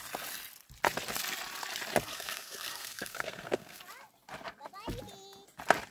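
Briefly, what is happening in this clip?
Water poured in several long goes from a plastic jerrycan, splashing onto stones and dirt, with a shovel scraping and knocking against stones as the wet soil is worked into mud.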